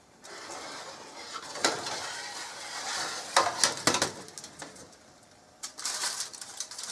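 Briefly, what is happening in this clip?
Aluminium foil being lifted off a roast and crumpled by hand.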